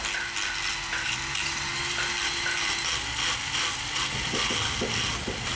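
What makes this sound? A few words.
mallet and chisel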